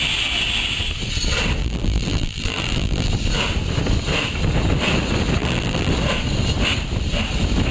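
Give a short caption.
Steam locomotive and tender moving slowly past, with a steady hiss.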